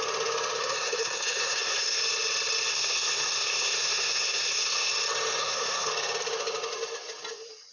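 Bandsaw running and cutting through the protruding end of an ash axe handle and its cherry wedge, trimming them flush with the axe head. The sound is steady, with a held hum, and fades out near the end.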